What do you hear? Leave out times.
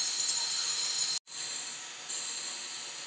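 Metal lathe running as it turns a hydraulic cylinder piston: a steady machine noise with a high, even whine.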